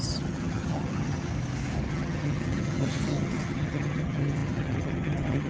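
Steady engine and road noise inside the cab of a moving small truck, a low even drone.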